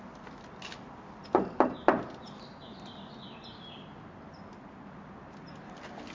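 Three quick, sharp knocks about a quarter second apart, the loudest sounds here, followed by a bird twittering a short run of falling chirps over quiet outdoor background.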